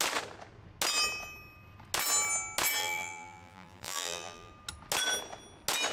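Glock 19 Gen 4 9mm pistol fired seven times at an unhurried pace, about one shot a second. Each shot is followed by the clanging ring of a steel target being hit.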